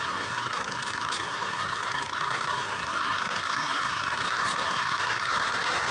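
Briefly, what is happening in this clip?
Kominato Railway diesel railcar idling at the station.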